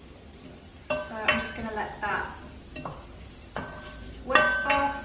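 Onions and garlic being stirred in a large pot, the utensil scraping and clinking against the pot's sides and ringing briefly. The clinks come in two spells, one starting about half a second in and a shorter one near the end.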